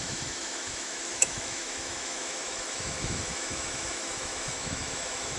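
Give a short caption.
Steady whir of the solar generator's inverter cooling fan.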